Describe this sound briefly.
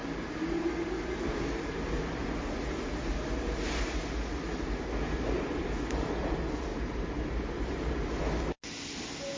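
R68A subway train rolling into the station and slowing, a loud steady rumble with faint whining tones from the running gear.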